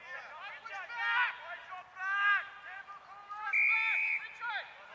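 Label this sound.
shouting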